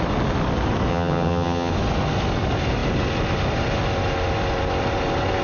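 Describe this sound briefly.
Onboard sound of a fifth-scale RC rally car driving on a road: steady wind and tyre noise with the car's motor running.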